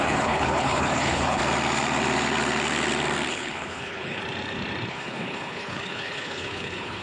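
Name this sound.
dog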